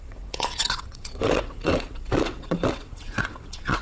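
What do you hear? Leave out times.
Hollow, glass-shaped clear ice being bitten and chewed close to the microphone: a run of sharp, irregular cracks and crunches as pieces snap off the thin ice shell and are crushed between the teeth.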